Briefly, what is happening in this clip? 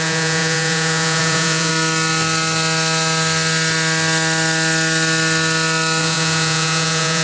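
Tormach 440 CNC mill cutting aluminum: a steady, even-pitched whine of the spinning cutter chewing through the metal, with chip hiss.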